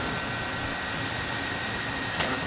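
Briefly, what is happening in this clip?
Boston Dynamics' electric Atlas humanoid robot moving: a steady mechanical whine from its electric actuators over a hiss of room noise.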